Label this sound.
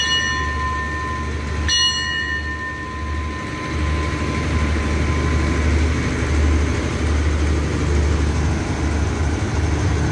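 bell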